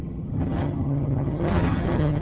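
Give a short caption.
Vintage race car engines idling steadily, with throttle blips that rise and fall in pitch.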